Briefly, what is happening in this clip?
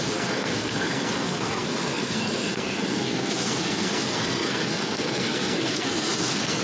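Steady background hiss with a few short knocks or scuffs.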